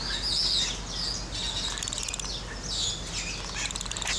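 Prairie dog chattering: high chirps broken by three quick rattling runs of clicks.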